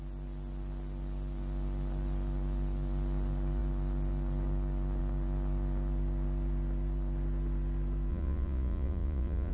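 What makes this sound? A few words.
hum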